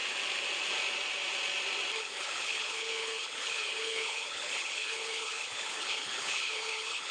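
Drill press boring a hole into a block of HDPE plastic: a steady hiss of the bit cutting, with a faint hum that swells about once a second.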